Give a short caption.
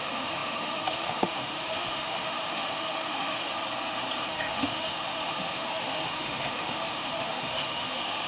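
Steady mechanical hum with several held tones, with a few light clicks or knocks.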